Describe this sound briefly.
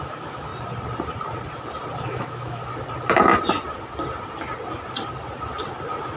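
Close-up eating sounds: fingers mixing and squishing rice with curry, with chewing and lip smacks making scattered small clicks.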